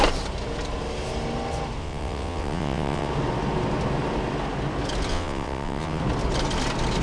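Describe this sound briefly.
Inside a Suzuki Every kei van through a dashcam microphone.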